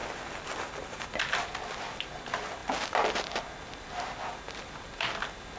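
Scattered clicks and taps of a computer keyboard and mouse as a program is closed and another window brought up, with a small cluster of keystrokes about two and a half seconds in.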